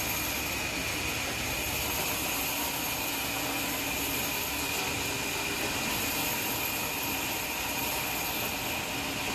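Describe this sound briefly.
Large vertical band saw running and cutting lengthwise through a mahogany log, a steady high whine over hiss.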